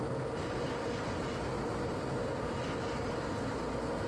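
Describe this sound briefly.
56-cubic-foot stainless steel double ribbon mixer running, its motor and drive turning the ribbon agitator with a steady mechanical hum.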